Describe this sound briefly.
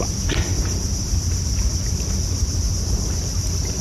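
Steady high insect drone from the mangroves over a low rumble.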